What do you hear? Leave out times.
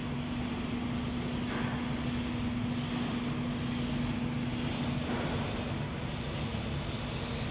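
Steady machinery rumble of a boat-building workshop.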